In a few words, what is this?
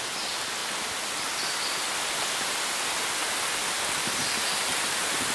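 rain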